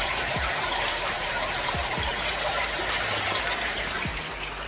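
Water of a cave stream running steadily, a rushing that thins near the end, with a few dull low thuds.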